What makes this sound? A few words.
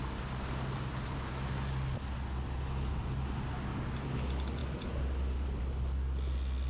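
boat engine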